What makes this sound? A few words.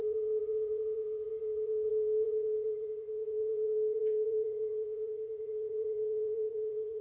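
singing bowl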